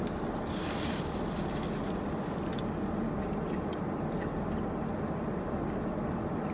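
Steady low rumble of a car idling, heard from inside the cabin, with a brief hiss about half a second in.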